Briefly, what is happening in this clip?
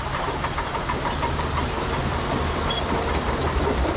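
Heavy diesel engine of earthmoving machinery running steadily.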